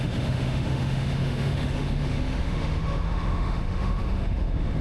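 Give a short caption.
BMW G 310 R motorcycle under way.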